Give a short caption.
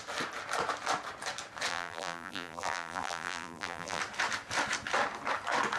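Dog eating dry kibble from a bowl: a fast, irregular run of crunches and clicks as it chomps the pellets.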